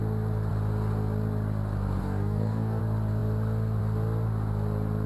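ATV engine running at a steady throttle while the quad ploughs through a muddy puddle, its pitch dipping a little about halfway and picking up again, with muddy water splashing.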